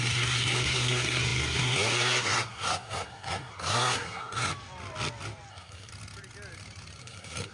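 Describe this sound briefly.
Monster truck engine running and revving in a deep, steady drone that swells and eases.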